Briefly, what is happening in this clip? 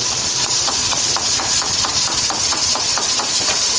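Steady hiss of steam and gas burners from woks of mutton karahi boiling alongside pressure cookers.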